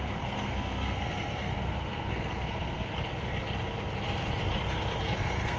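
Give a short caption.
Kenworth T680 semi tractor's engine idling steadily.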